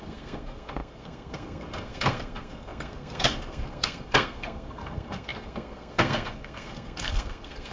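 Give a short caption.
Wire freezer basket of a Maytag bottom-mount refrigerator clacking and rattling against its metal slide bars and plastic track as it is lined up and dropped into the track notches, about six separate knocks.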